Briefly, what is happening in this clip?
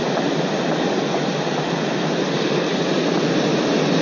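Surf breaking and washing over rocks.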